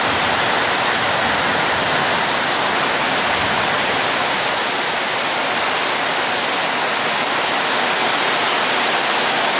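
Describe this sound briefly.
Heavy rain pouring steadily, falling on a corrugated metal roof overhead.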